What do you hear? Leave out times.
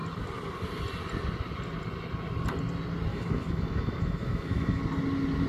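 Kobelco SK140 excavator's diesel engine running with a steady low rumble and hum as it dumps a load into a dump truck and swings back to dig.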